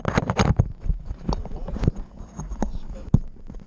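Handling noise on the camera microphone: irregular close knocks, taps and rubbing as something moves against or right next to the camera.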